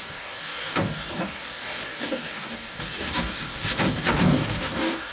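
Scraping and rubbing with a few scattered knocks, the scraping strongest a little past the middle, as a reamer works the cut end of a copper water pipe to clear the sharp burr inside it.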